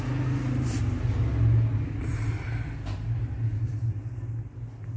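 A low, steady rumble, with a few soft clicks near the start and about three seconds in.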